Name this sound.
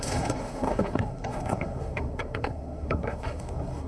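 rifle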